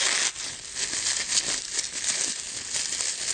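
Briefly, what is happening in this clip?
Plastic bubble wrap and film being pulled apart by hand, crinkling with many small crackles.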